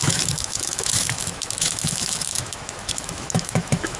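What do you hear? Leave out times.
Crackling and clattering as sticks of wood are fed into a small steel wood stove with a fire burning in it, a dense run of sharp snaps and knocks.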